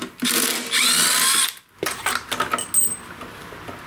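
Cordless impact driver with a 10 mm socket running for nearly two seconds, its whine rising as it spins a bolt out. Light clicks and knocks of parts being handled follow.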